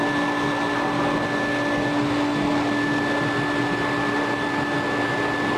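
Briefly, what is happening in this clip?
Build-A-Bear stuffing machine's blower running steadily, blowing the fluff through the nozzle into a plush bunny as the foot pedal is held down. A rush of air with a steady low hum and a higher whine.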